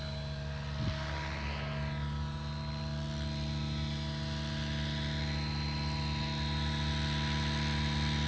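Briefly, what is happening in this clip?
Electric RC helicopter (Align T-Rex 700) in flight: a steady, many-toned whine from the motor, gears and rotor holds one pitch and swells and fades as the helicopter moves about.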